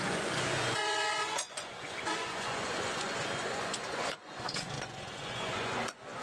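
Steady street traffic noise with a short vehicle horn honk about half a second in, under a second long. A few sharp knocks follow in the second half.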